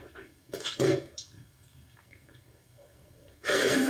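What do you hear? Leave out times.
Someone bent over a bathroom sink making wet sounds.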